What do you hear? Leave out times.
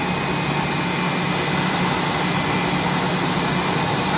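EPE foam sheet extrusion line running: a steady mechanical hum and hiss, with a low drone and two thin, high, steady whines.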